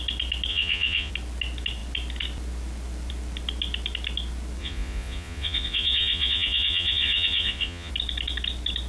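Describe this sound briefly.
Bat echolocation calls made audible by a Batseeker 4 bat detector.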